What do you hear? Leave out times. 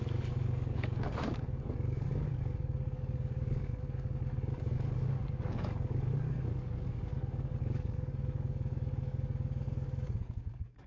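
ATV engine running steadily while riding along a bush trail.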